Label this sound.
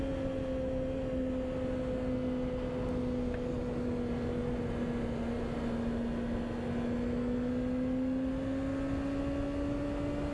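motorcycle engine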